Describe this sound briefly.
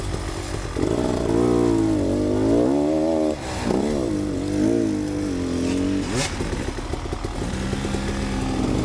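Enduro dirt bike engine being ridden hard off-road, revving up and down over and over as the throttle is worked.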